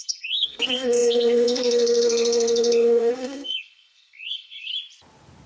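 A bumblebee buzzing: a steady hum about three seconds long that starts and stops abruptly. Birds chirp before and after it, and a quick high trill runs over the middle of the buzz.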